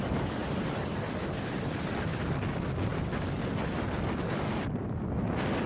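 Strong gusting wind in a mountain snowstorm blowing straight across the camera microphone, a loud, steady rush; the high hiss drops away about five seconds in.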